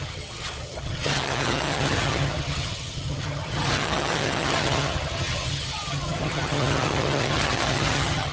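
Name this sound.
ocean waves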